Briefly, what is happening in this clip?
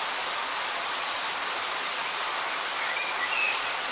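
Light rain falling steadily in woodland, an even hiss. Birds chirp now and then over it.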